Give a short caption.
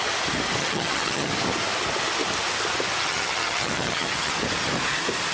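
Fast river water rushing steadily, with wind buffeting the microphone.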